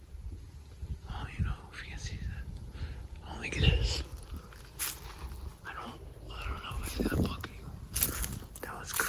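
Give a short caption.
Footsteps crunching over dry field stubble and weeds, with rustling and quiet whispering in between.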